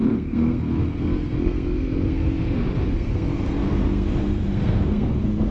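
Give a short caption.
Husqvarna 450 single-cylinder four-stroke supermoto engine being ridden hard, its pitch rising and falling with the throttle through the gears.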